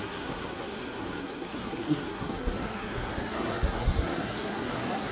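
Steady rushing noise of wind and flowing water, with a few low thumps on the microphone about three and a half seconds in.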